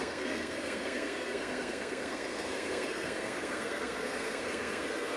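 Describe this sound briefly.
A long freight train of empty steel hopper cars rolling past, a steady, loud rumble and rattle of wheels on rail, with a thin high wheel squeal running underneath.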